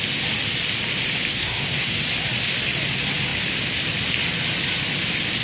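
Steady outdoor background hiss with a low rumble underneath and no distinct events.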